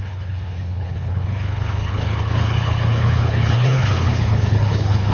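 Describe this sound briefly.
Snowmobile engine approaching.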